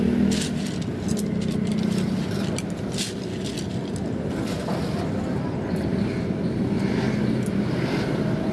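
Steady hum of a motor vehicle engine running nearby, with occasional sharp clicks as thin bamboo sticks are handled and knocked together.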